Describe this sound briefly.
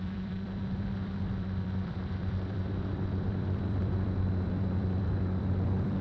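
Quadcopter's electric motors and propellers buzzing steadily, loud and close as heard from the onboard camera, with a faint high whine above.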